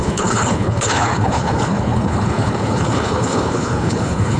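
Steady low roar of the stall's open burner flame mixed with road traffic, with a metal scraper scraping and clinking against a steel sieve-pan of puffed rice roasting in hot salt about a second in.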